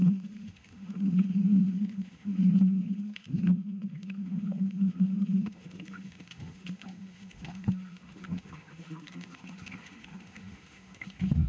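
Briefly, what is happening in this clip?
Muffled underwater sound picked up by a submerged camera.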